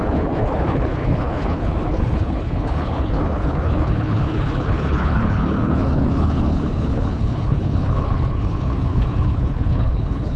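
Steady road traffic noise with a low wind rumble on the microphone, heard from a moving bicycle.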